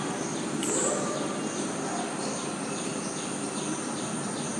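Insects chirping faintly in the background: a steady high-pitched trill with evenly repeated chirps, and a brief louder sound about a second in.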